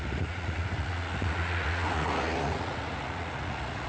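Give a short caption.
Road traffic crossing a railroad grade crossing.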